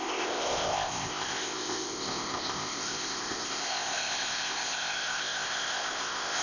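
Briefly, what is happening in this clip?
Belt grinder running with a steel knife blank pressed against the abrasive belt.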